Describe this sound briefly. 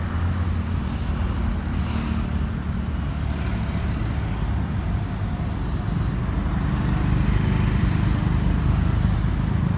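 Road traffic on a wide multi-lane road.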